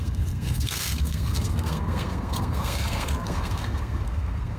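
Dry leaves rustling and scraping as a dog noses and paws through them, with one louder scrape about a second in. A low rumble runs underneath.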